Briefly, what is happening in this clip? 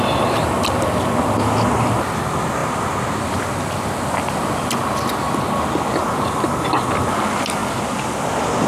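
A person eating soup close to a clip-on microphone: sipping broth from a soup spoon and chewing, with a few short light clicks of the spoon and chopsticks against the bowl, over steady background noise.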